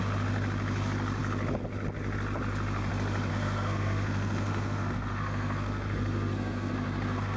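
Fishing trawler's engine running steadily at cruising speed, a deep even drone, over the rushing hiss of the churned wake water.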